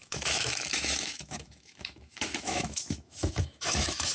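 Crinkling and rustling of a plastic snack pouch and wrappers being handled in a cardboard box, with irregular crackles and sharp taps throughout.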